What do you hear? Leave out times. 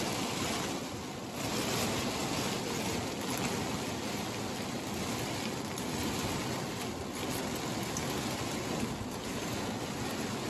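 Heavy rain from a supercell downpour pelting the car's windshield and body, heard from inside the car as a dense, steady rush of noise.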